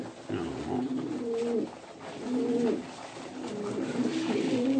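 Several domestic pigeons cooing, their low calls repeating and overlapping.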